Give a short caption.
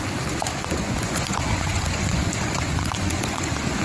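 Steady rain falling, an even hiss broken by many irregular sharp ticks of drops striking close by.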